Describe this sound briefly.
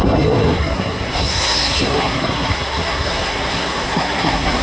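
A train moving on the rails with a steady low rumble, its wheels giving short high squeals a few times.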